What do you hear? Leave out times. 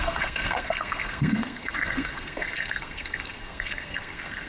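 Water gurgling and swishing around a camera held underwater.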